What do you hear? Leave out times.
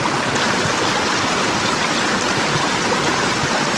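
Small, shallow natural stream running over a little cascade: a steady, unbroken rush of flowing water, bright and hissy with little low rumble.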